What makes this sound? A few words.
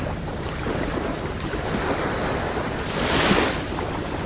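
lake waves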